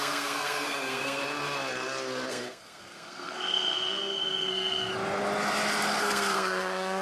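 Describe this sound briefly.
Rally car engines at high revs as the clips cut from car to car.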